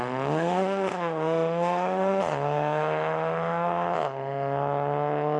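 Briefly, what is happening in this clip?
Performance car engines revving and accelerating hard, their pitch climbing and dropping with throttle and gear changes.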